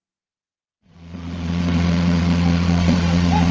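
Engine of a fire-sport portable fire pump in the 1500 cc class running at a steady speed, with a steady low hum; it fades in after about a second of silence.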